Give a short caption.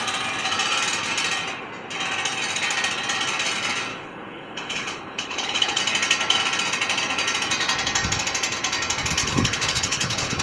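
Hand winch of a homemade crane ratcheting as it reels in its cable and hoists a bucket, the pawl clicking rapidly and steadily.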